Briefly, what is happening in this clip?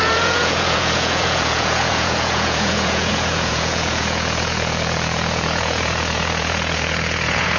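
Light single-engine propeller aeroplane's engine running steadily with a low drone, over a constant rushing noise.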